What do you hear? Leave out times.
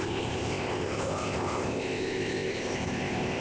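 Several demolition derby pickup trucks' engines running and revving together, their pitches rising and falling over one another.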